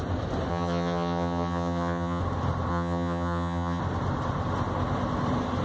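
1949 Bristol K5G bus's Gardner five-cylinder diesel running steadily as the bus drives along. A thin high whine joins about one and a half seconds in and stops about five and a half seconds in.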